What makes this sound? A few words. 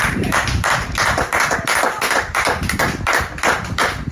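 clapping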